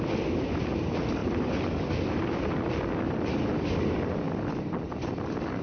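Electric local train (EMU) running over a steel truss rail bridge, heard from an open doorway: a steady rumble of wheels on rails with wind buffeting the microphone. It grows a little quieter near the end as the train comes off the steel span.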